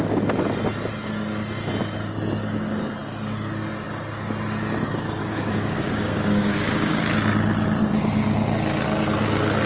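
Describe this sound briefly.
Hustler Super Z zero-turn mower running, its engine and deck cutting tall dry grass.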